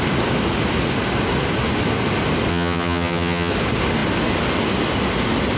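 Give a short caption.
Steady, loud rush of pumped water racing up the slope of a surf-simulator (standing-wave) ride.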